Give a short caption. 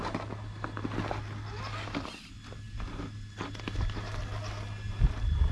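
Traxxas TRX-4 Sport RC crawler's electric motor and geared drivetrain whining loudly close up.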